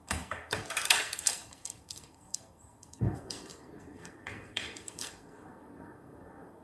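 A kitchen knife cutting through a tray of set burfi: a cluster of sharp clicks and scrapes as the blade presses down onto the baking paper and tray, a dull knock a little over three seconds in, then a few more clicks.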